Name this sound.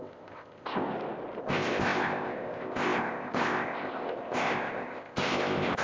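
gunfire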